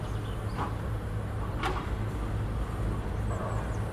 Roncegno TN, Italia - Trasporto tronchi
Zona di stoccaggio tronchi d'albero, carico/scarico e passaggio camion